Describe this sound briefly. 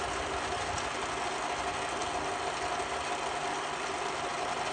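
Steady machine hum of several held tones.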